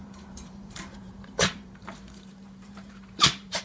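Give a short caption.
A dog in a wire crate making a few short, sharp sounds.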